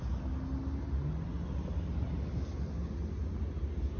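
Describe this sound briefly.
A steady low rumble throughout.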